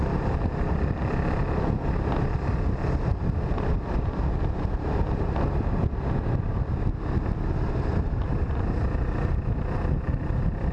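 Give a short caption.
Motorcycle riding at a steady speed: wind rushing over the microphone, with the engine running underneath.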